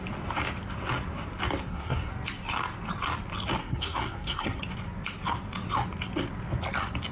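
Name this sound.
ice chewing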